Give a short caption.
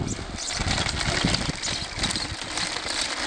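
Bicycle-powered blender whirring steadily as it is pedalled, blending a smoothie of fruit chunks and ice.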